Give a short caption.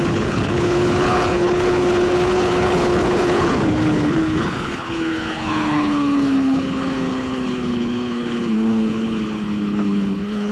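Racing superbike's inline-four engine heard onboard at speed over a steady rush of noise.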